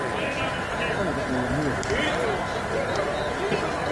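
Indistinct voices of players and onlookers talking around a softball field, with a single sharp click about two seconds in.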